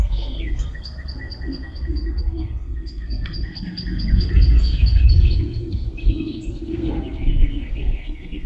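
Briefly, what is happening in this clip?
Birds singing outdoors in trains of quick, repeated high chirps, over a low, uneven rumble of wind on the microphone.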